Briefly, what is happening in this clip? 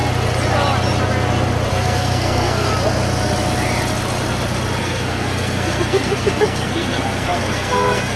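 A steady low engine hum, with indistinct chatter of people around it.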